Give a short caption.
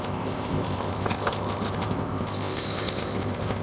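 Small boat's engine running steadily.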